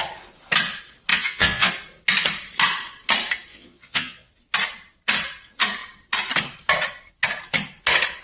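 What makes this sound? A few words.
digging bar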